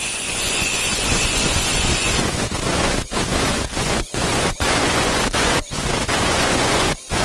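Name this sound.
angle grinder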